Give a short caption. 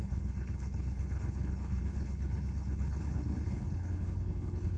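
Chevrolet Silverado 5.3-litre V8 idling steadily after a cold start, heard through a Carven TR series muffler.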